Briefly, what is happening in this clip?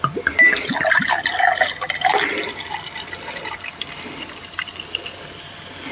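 A glass bottle's twist-off cap is cracked open with a few sharp clicks and a short hiss.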